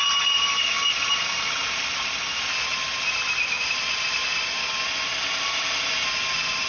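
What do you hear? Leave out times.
Electric drill running a 35 mm Forstner bit, boring a blind hole for a furniture hinge cup into a wooden board through a drilling jig's guide.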